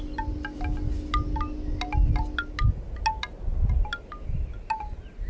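Wind chimes tinkling in irregular single strikes over low gusts of wind on the microphone; a low steady hum stops about two and a half seconds in.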